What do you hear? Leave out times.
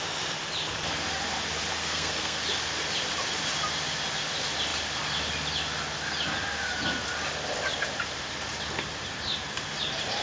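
Farmyard ambience: chickens clucking and small birds chirping again and again, over steady background noise.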